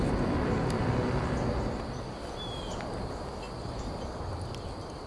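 Outdoor wind rumble that eases off about one and a half seconds in and leaves a quieter hiss. A single short, high bird chirp comes near the middle.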